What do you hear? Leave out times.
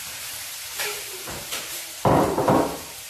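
Brandy poured into a hot pan of whole prawns frying in oil.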